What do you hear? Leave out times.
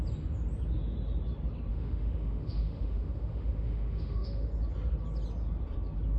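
Outdoor ambience: scattered short, falling bird chirps over a steady low rumble.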